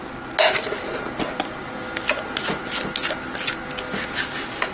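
Glass mixing bowls knocking together once with a sharp clink and brief ringing about half a second in. Then a silicone spatula scrapes thick whipped cream out of the tilted glass bowl, with light taps and soft scraping sounds.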